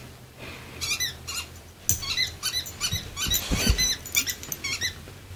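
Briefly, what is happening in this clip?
Squeaky toy ball squeezed again and again, a quick run of short, high squeaks in clusters, played back through a laptop speaker.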